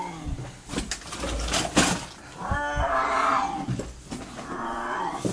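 Cornered feral tom cat yowling in several long, drawn-out growling calls, with sharp knocks and bumps between them.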